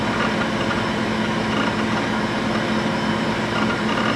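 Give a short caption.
Macintosh SE running as it boots, a steady whirring hum of its cooling fan and spinning drive.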